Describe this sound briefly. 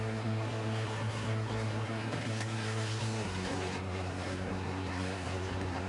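Caterpillar tracked asphalt paver running, a steady low engine hum under a haze of machinery noise.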